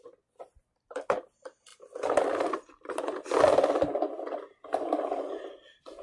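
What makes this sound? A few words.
handling noise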